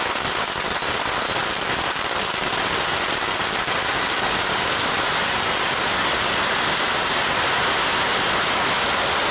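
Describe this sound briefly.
A 16,000-count string of firecrackers going off as one long, dense crackle of rapid bangs.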